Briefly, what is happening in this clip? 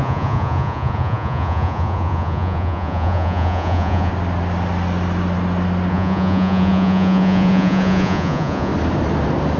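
Highway traffic with heavy road-train trucks.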